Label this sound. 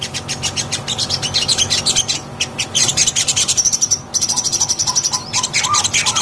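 sunbird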